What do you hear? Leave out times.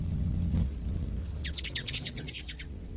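Hummingbird hovering close, its wings making a steady low hum that swells and fades, with scattered short sharp chip notes.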